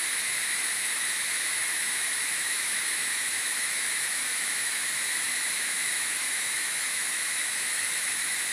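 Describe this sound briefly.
Steady hiss of a tall waterfall pouring onto rocks, with insects droning in steady high tones over it.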